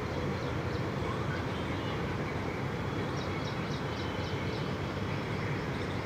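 Steady distant city background noise, with runs of faint high chirps repeating a few times a second, most of them around the middle.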